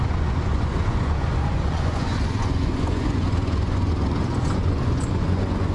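Steady road traffic noise: a loud, unbroken low rumble of passing vehicles.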